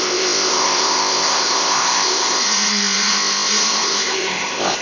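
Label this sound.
chainsaw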